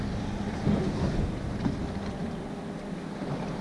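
Wind buffeting the microphone aboard a drifting fishing boat at sea, over a faint steady hum, with a few soft knocks in the first two seconds.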